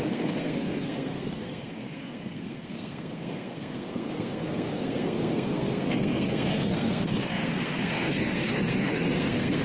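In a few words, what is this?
ocean waves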